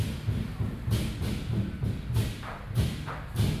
Ln., Sec., Lixing Rd., Sanchong Dist., New Taipei City - Traditional temple festivals